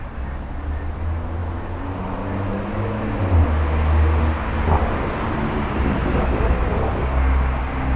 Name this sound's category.
Soundscapes > Urban